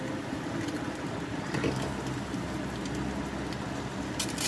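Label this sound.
egg cracking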